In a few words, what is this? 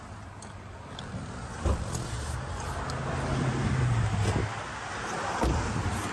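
car door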